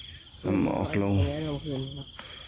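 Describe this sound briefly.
A steady, high-pitched chorus of insects chirring without a break.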